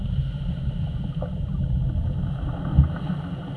A bolt in a breakwater, Southwold, Suffolk, UK - Bolt
Recorded with a cheap piezo contact mic held against a bolt in a long wooden breakwater.
MixPre 3 with a chinese contact mic costing £2.00